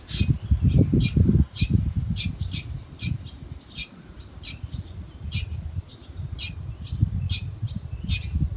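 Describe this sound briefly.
Barn swallows chirping.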